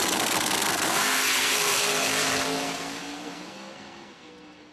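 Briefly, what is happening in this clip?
Dodge Challenger Hellcat drag car with a twin-turbocharged 528 cubic inch billet Hemi V8, launching at full throttle down the quarter mile.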